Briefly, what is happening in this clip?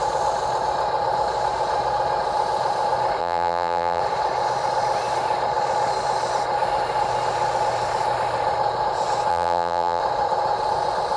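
Huina 580 remote-control excavator running, with a steady, unchanging high whine over a hiss as its arm swings and loads dirt.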